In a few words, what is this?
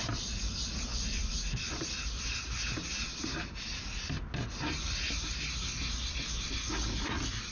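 sandpaper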